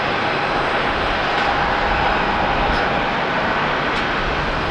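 Airbus A350-900 jet engines at takeoff power as the airliner climbs out: a steady, loud rushing jet noise with a faint whine.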